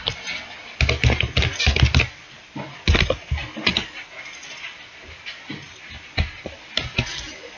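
Computer keyboard typing: two quick runs of keystrokes in the first four seconds, then a few fainter single clicks later on.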